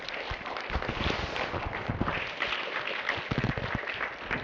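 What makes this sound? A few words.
applause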